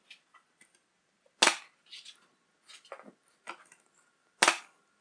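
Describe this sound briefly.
Brad nailer driving nails into plywood.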